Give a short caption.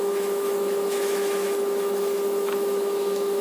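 A steady electrical hum at one mid pitch with fainter overtones, with a few faint clicks of metal brake parts being handled as the greased caliper slider pins are worked back and forth.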